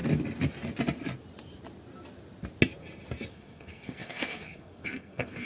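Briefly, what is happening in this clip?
Crisp fried kachoris handled on a steel plate.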